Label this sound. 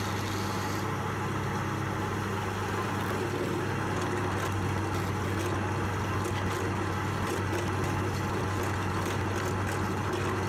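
drill press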